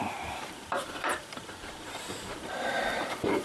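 Two sharp clicks about half a second in, a third of a second apart, amid soft handling noise as wires and plastic twist-on wire connectors are handled.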